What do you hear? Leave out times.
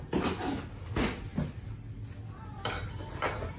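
A large cardboard shipping box being opened by hand: flaps pulled back with cardboard rustling, and a few sharp clicks and knocks.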